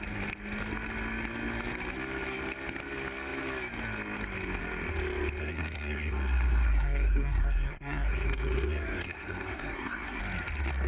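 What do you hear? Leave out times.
Small Honda 50cc four-stroke single-cylinder dirt bike engine ridden over a dirt trail, its pitch rising and falling with the throttle, over heavy wind buffeting on the microphone.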